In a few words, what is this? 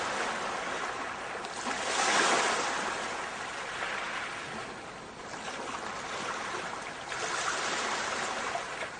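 rushing noise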